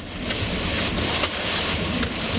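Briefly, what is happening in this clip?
Rain and wind beating on a moving car's windows and roof over the low rumble of the car on the road, with a few sharper hits of drops against the glass.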